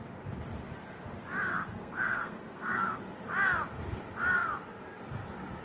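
A crow cawing five times in an even series, each caw short and arched in pitch.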